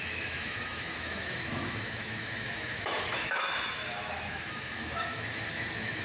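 Two sharp metallic clinks from a barbell loaded with 405 lb of plates, less than half a second apart about two and a half seconds in, as the bar moves during a bench press. A steady hiss runs underneath.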